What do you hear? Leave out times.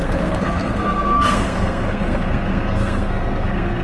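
Vintage IFA H6B bus's six-cylinder diesel engine running at low speed as the bus manoeuvres.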